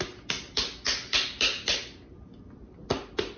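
A palm slapping the bottom of an upturned glass mason jar: sharp smacks about four a second in two runs with a short pause between, knocking dry cookie mix that is stuck inside out into a bowl.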